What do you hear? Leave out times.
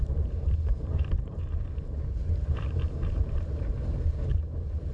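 Wind blowing hard across the microphone of a camera mounted on a windsurfer's boom, a loud steady low rumble, with water rushing under the board as it sails.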